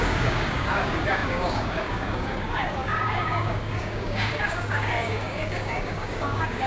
New Taipei City, Taiwan - Traditional markets